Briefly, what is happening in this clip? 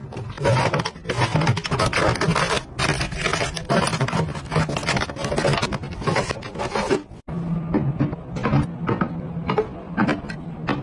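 Hands arranging plastic storage bins, drink bottles and packets on cabinet shelves.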